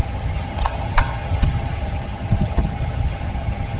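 A few separate computer keyboard keystrokes, sharp clicks twice about a second in and a short cluster in the second half, over a steady faint hum.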